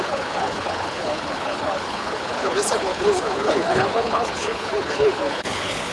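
Indistinct voices of several people talking at a distance, over a steady background of vehicle and street noise. A short sharp click comes about two and a half seconds in.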